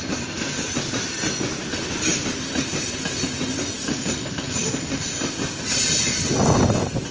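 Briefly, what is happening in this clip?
A loaded freight train of open gondola wagons rolling past close by: continuous wheel-on-rail rumble and clatter, with a high-pitched squeal from the wheels at times.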